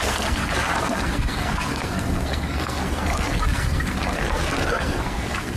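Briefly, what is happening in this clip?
Pool water sloshing and swishing as a person wades into a swimming pool.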